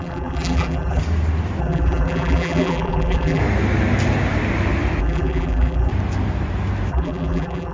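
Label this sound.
dog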